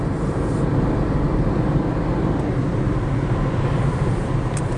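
Steady road noise of a moving car heard from inside the cabin, with a low hum running under it.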